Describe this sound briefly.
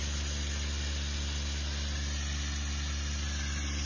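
Three-cylinder diesel engine of an Airman PDR 90S rotary air compressor catching and starting.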